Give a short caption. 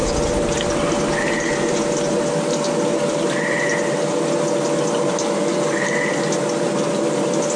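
A steady hum with a watery hiss.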